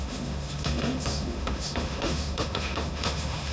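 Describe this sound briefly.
Chalk writing on a blackboard.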